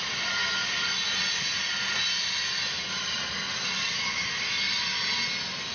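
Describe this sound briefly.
Freight cars rolling past on steel rails, their wheels squealing in thin high-pitched tones.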